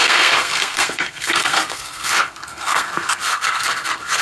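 A rolled paper funnel rustling and crinkling as it is handled, with a loud rustle near the start and then scattered light clicks of small plastic aroma beads moving inside it.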